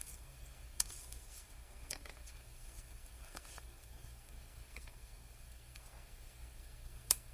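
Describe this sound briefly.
Scattered light clicks and taps of gloved fingers handling a laptop's LCD panel and plastic lid, about eight in all.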